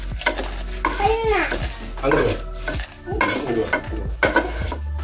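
Flat metal spatula scraping and clinking against a black iron pan as dry-roasted red chillies are scooped out into a steel bowl.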